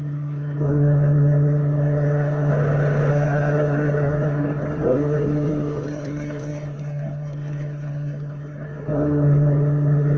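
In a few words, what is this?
bell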